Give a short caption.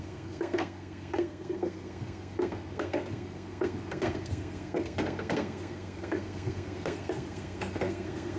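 Jet-wash hose-fed brush scrubbing a van's panels in a run of quick irregular strokes, over the steady hum of the wash bay's pump.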